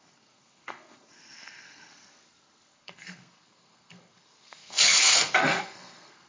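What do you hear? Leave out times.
Cordless drill-driver running in two short bursts.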